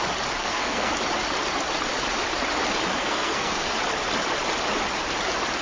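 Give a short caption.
A mountain creek rushing steadily: an even, unbroken sound of flowing water.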